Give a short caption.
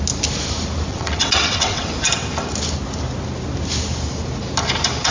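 Metal bolts clicking and rattling against the track drive hub of an Altoz TRX mower as they are handled and started in by hand: scattered light clicks.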